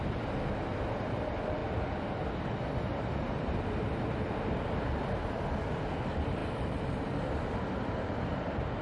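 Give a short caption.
ScotRail Class 156 diesel multiple unit pulling out close by, its underfloor diesel engines running and wheels rolling on the rails in a steady, loud rumble.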